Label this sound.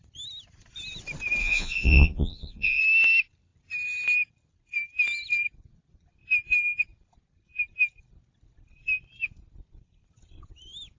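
bald eagle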